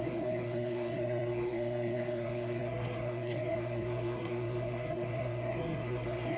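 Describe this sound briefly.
MTR Airport Express CAF electric train with a steady multi-tone electrical hum.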